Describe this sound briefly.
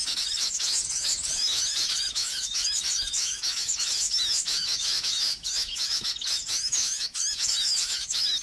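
Dense, nonstop chorus of many overlapping sooty-headed bulbuls (kutilang) chattering and squealing, a noisy, agitated-sounding bird-luring (pikat) recording.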